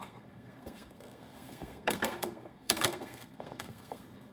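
A few sharp knocks and clicks of kitchen things being handled: one about two seconds in, a small cluster a second later, and another near the end, with quiet between.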